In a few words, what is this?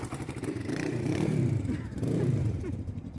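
motorcycle engine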